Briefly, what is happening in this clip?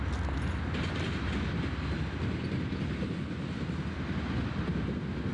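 GE C40-8W diesel freight locomotives running as they approach, a steady low engine rumble that grows louder.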